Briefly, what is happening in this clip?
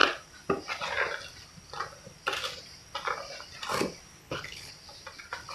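Wooden spatula knocking and scraping against a stainless steel pot while stirring fried bread slices in milk, a scatter of soft irregular clicks and scrapes.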